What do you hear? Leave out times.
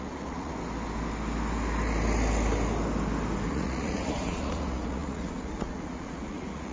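Road traffic.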